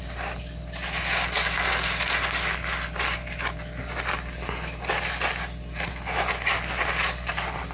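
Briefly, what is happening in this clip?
A kitten digging and scratching in granular cat litter in a plastic litter box: irregular rustling scrapes and patters of the granules, over a steady low hum.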